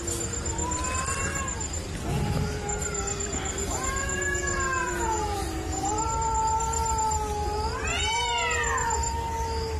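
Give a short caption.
Two cats caterwauling at each other in a territorial standoff: long, drawn-out yowls that rise and fall in pitch, one after another.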